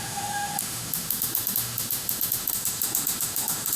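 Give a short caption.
Onikuma CW905 wireless gaming mouse being clicked and scrolled by hand.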